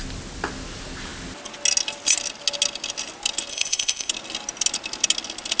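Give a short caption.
A screwdriver working screws in a sheet-metal projector chassis: a run of small, irregular metallic clicks and ticks.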